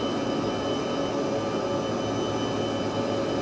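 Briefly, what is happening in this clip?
Cabin noise of a Bombardier CRJ200 in flight, heard from a window seat: the rear-mounted General Electric CF34 turbofans give a steady roar with a constant whine of several held tones, unchanging throughout.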